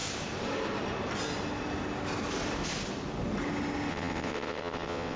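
Test machine bending a rebar coupler splice in a steel jig: steady mechanical noise with repeated surges of hiss about a second apart and a low hum that comes and goes twice.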